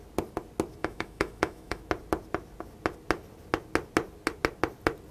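Chalk tapping and clicking against a chalkboard as words are written: a quick, uneven run of sharp taps, about four or five a second.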